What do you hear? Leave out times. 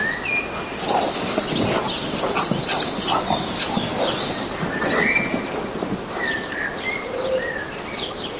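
Birds singing and calling throughout, with many short chirps and fast trills, over faint outdoor background noise. A few sharp soft knocks are scattered through it.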